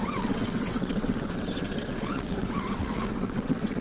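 Boat's outboard motor running steadily, a low even drone.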